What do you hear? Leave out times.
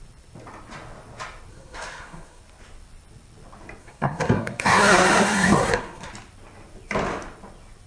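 Cordless drill/driver running in two short bursts, backing out the two screws that hold a tanning-bed ballast to its sheet-metal frame.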